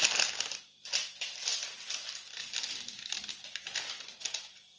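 Crinkly cellophane wrapping being handled and pulled off, a run of dense crackling and rustling. The loudest burst comes at the start, there is a short pause about a second in, and the crackling fades out shortly before the end.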